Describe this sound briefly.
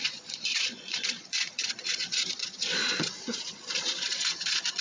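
Small metal chain and key pendant clinking and jingling in the hands.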